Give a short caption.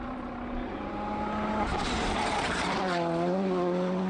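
Volkswagen Polo GTI R5 rally car's turbocharged four-cylinder engine at full throttle as the car approaches, with its note rising.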